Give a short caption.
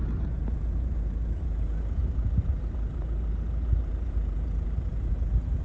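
Steady low rumble of a Mahindra Scorpio N SUV driving slowly on a rough track, heard from inside the cabin, with a few faint knocks.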